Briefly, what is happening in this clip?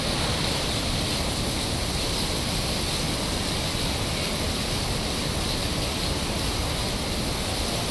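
Water rushing steadily through an open dam spillway, a constant, even noise with no change in level.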